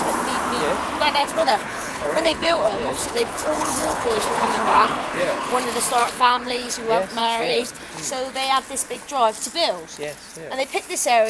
Walk Three: Building temporary houses after the war